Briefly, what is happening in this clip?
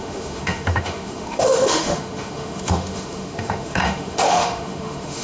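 Irregular light clicks and short scraping rustles of hands handling small kitchen items.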